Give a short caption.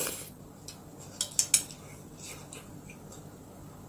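Mouth sounds of eating instant ramen noodles and crunchy chonggak radish kimchi: slurps and chewing in several short noisy bursts.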